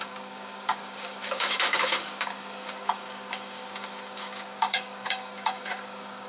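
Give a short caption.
A wooden spoon knocking and scraping against a stainless steel saucepan as sticky caramel popcorn is scraped out onto a baking tray: a string of irregular clicks, clatters and short scrapes, over a steady low hum.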